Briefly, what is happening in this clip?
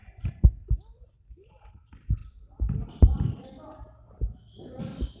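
A basketball bouncing on a hardwood gym floor during play, in a run of irregular thuds, with voices in the background of a large gym.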